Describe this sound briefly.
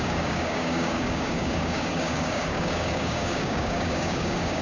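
Several single-engine turboprop aircraft taxiing close by, their engines running loud and steady.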